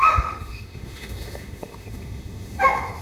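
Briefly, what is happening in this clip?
Hands swishing and squelching through wet, gritty mud in a plastic tray, with low, uneven wet sounds.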